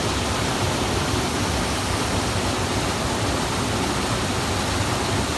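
Small waterfall pouring into a rocky pool and stream: a steady, unbroken rush of falling and running water.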